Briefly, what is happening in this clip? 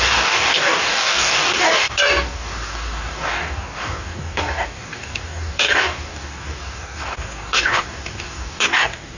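Food sizzling steadily in a hot pan.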